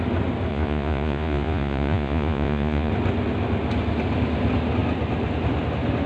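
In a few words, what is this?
diesel locomotive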